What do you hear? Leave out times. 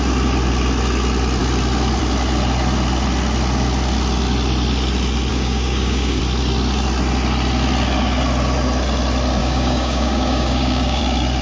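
Heavy diesel engine of a borewell drilling rig running steadily at an even speed.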